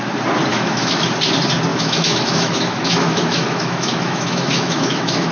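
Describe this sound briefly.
Water running from a tap into a sink, with many short splashes and clicks over a steady rush.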